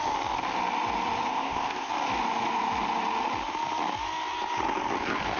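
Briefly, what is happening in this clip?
Parkside 20 V cordless electric chainsaw running at speed with a steady high whine. Its pitch dips and recovers a few times, as under cutting load.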